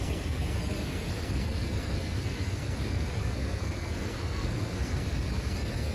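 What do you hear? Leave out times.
Steady rushing of the Athirappilly waterfall, a large waterfall pouring onto a rocky river, an even roar of water heaviest in the low range.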